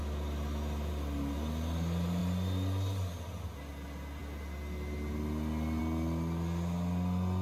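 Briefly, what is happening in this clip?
Supercharged 1995 Mazda Miata's 1.8-litre four-cylinder engine under load on a chassis dyno.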